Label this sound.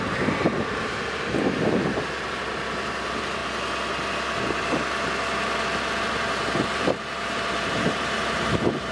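tractor engine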